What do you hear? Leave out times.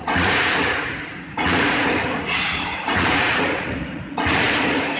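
A CNC hydraulic punching machine punching holes in a steel sieve plate.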